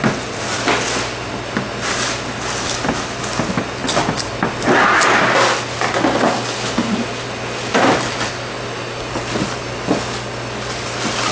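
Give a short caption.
Plastic wrap crinkling and rustling as cookie dough balls are lifted out of lined containers, with scattered soft knocks and clicks of dough and metal sheet pans being handled.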